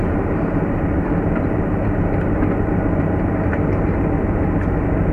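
Steady low background hum of a kitchen, with a few faint light clicks.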